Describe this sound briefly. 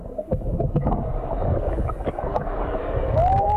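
Water splashing and rushing around a whale surfacing beside a boat, over a low rumble.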